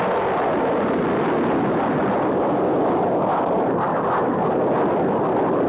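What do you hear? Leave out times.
Rocket engine firing at launch: a loud, steady rush of exhaust noise, heard on an old 1950s television soundtrack.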